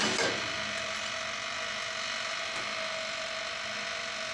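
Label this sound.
oven timer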